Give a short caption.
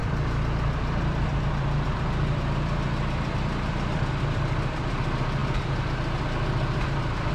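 Oliver Super 44 tractor's four-cylinder flathead gasoline engine idling steadily.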